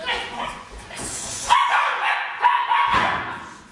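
Small dog barking and yipping in excited high-pitched bursts while running an agility course, the loudest in the second half.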